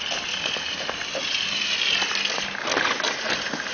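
Small electric motor of a radio-controlled toy car whining, its pitch drifting slowly down, with scattered small clicks. About three seconds in comes a short burst of noise, a scuff or splash on the wet asphalt.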